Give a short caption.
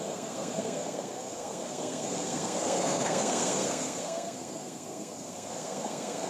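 Small waves breaking and washing up a sandy beach.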